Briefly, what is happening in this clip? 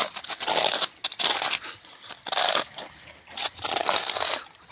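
Ouessant and Cameroon ewes biting and tearing at a crusty baguette held in the hand, in irregular bouts of crunching and ripping with short quiet gaps between.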